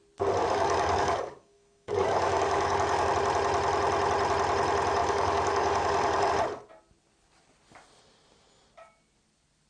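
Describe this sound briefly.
W6 N454D overlocker stitching a pintuck along folded cotton, running in three stretches: a short burst.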